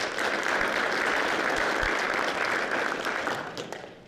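Audience applauding, a dense patter of many hands that dies away about three and a half seconds in.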